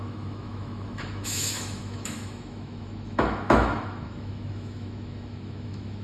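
Work at a Nuova Simonelli espresso machine: a click, a brief hiss of steam from the steam wand about a second in, then two loud knocks just before three and a half seconds in, over a low steady hum.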